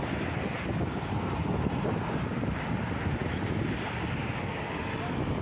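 Wind buffeting the microphone over a steady wash of road traffic.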